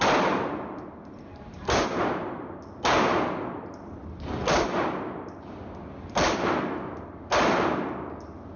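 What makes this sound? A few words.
pistol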